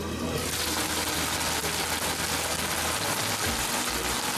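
Pork belly, tomato and onion simmering and sizzling in a frying pan as its cooking water boils down: a steady hiss that builds over the first half second. A single sharp knock near the end.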